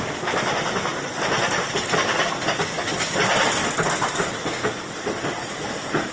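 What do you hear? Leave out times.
Arrow Development mine train roller coaster climbing its chain lift: a clattering run of rapid clicks and rattles from the chain and the cars on the steel rails.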